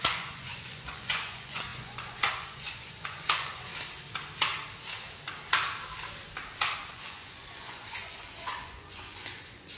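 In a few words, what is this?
toy robot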